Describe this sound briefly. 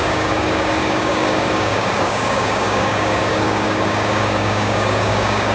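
Wood-Mizer sawmill engine running steadily.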